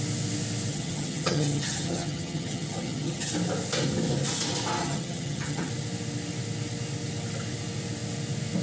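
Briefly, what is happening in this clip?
Metal ladle stirring and scraping in a large steel pan of food cooking on the stove.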